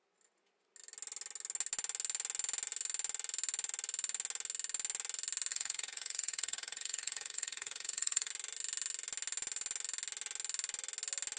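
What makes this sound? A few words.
power tool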